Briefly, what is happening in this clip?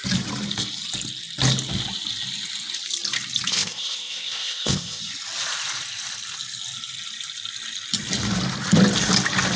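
Tap water running into a stainless steel sink as pumpkin stems are rinsed and rubbed by hand.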